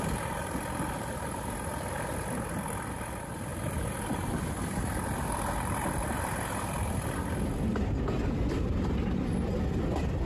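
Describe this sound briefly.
Class 31 diesel locomotive's English Electric engine running with a steady pitched note.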